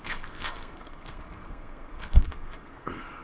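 Foil wrapper of a trading-card pack being torn open and crinkled, a few crackly rips in the first half-second, then cards being handled. About two seconds in comes a single loud thump, the loudest sound here.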